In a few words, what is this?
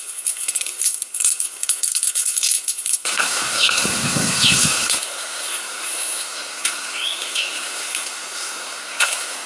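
bird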